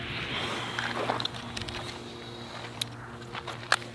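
Footsteps crunching on dry desert dirt while walking up to the targets, with a couple of light clicks about three seconds in and near the end.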